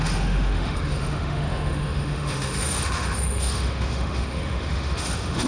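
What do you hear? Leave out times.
Automated side-loader garbage truck (CCC cab-over with a Wayne Curbtender body) working its trash route: the engine runs steadily under a thin whine while the hydraulic arm lifts and dumps carts, with scattered clanks and knocks from carts and arm.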